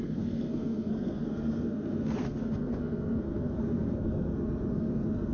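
Steady low rumble of water running into a kiddie pool from a garden hose, muffled around a camera at water level, with one brief splash about two seconds in.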